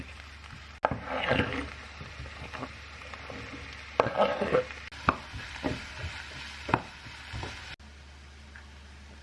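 Wooden spatula stirring and scraping chopped garlic, then diced onion, in oil in a nonstick frying pan, in bunches of scraping strokes with a few sharper knocks. The stirring stops abruptly about seven and a half seconds in.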